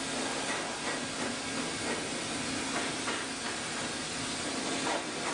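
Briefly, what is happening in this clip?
High-velocity force dryer blowing a steady, loud hiss of air through its hose nozzle into a standard poodle's coat, with a faint motor hum beneath.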